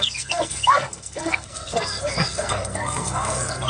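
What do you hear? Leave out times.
Dogs barking, with high yips and whining mixed in, many short calls overlapping.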